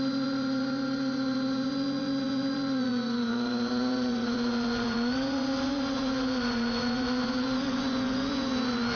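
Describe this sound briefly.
TBS Discovery quadcopter's brushless motors and propellers whining, loud and close as picked up on the airframe.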